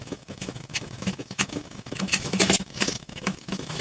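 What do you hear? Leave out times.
Handling noises of craft work with popsicle sticks and small tools on a tabletop: scattered clicks and light taps.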